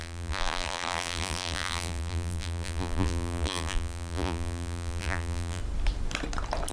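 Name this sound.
plastic bag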